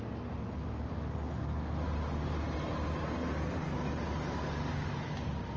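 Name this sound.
truck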